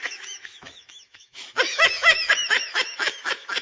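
High-pitched laughter in quick, rapid-fire pulses. It fades about a second in, then a louder second bout starts and trails off near the end.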